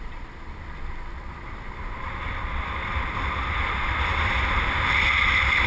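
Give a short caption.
Wind rushing over the microphone and tyre or wheel noise on asphalt during a fast downhill run, with no engine. It swells and fades with speed.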